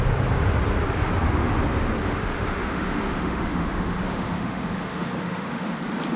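Steady low rumble and rush of wind and handling on the microphone while a channel catfish is reeled in. The rumble eases for a couple of seconds, then a short splash comes near the end as the fish breaks the surface.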